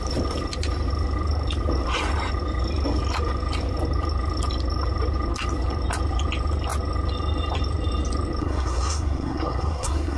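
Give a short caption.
A hand squishing and mixing rice into thin rohu fish curry gravy on a plate, making wet squelching and dripping sounds with scattered small clicks. A steady low hum runs underneath.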